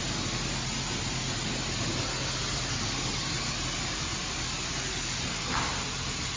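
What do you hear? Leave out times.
Steady hiss of car wash water spraying under pressure, over a low, even pump hum.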